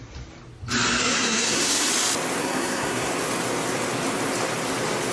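Shower water turned on at a single-handle shower valve: a steady rush of running water that starts suddenly about half a second in and eases slightly in level a second and a half later.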